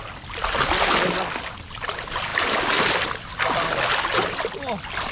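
Water sloshing and splashing around legs as people wade thigh-deep through a muddy creek, swelling with each stride about once a second.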